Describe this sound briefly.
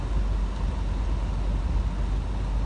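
Inside a semi-truck's cab while driving on a wet highway: steady engine drone and road noise.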